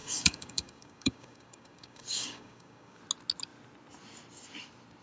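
A few faint, scattered keystrokes on a computer keyboard: isolated clicks in the first second and a half, then a quick group of three about three and a half seconds in.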